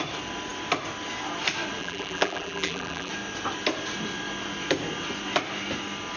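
Sharp knocks at irregular intervals, a little over one a second, like chopping or pounding on a hard surface in a busy kitchen, over a steady background hum.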